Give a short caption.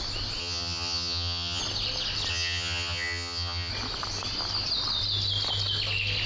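Tropical forest dawn ambience: a steady high insect drone.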